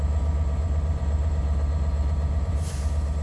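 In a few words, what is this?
diesel locomotive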